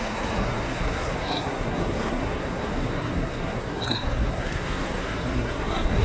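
Steady wind and water noise at a shoreline, with wind buffeting the microphone. Three short, faint high chirps come through it, spaced about two seconds apart.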